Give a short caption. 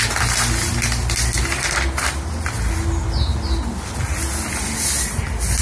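A sheet of newspaper rustling and crinkling in short, uneven bursts as it is folded and creased flat by hand.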